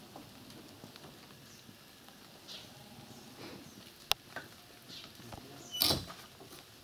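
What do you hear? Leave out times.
Scattered rustling and scraping.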